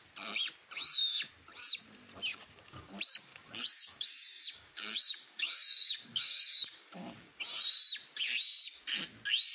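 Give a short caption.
Newborn piglet squealing over and over in short, high-pitched squeals while it is held and restrained: distress squeals.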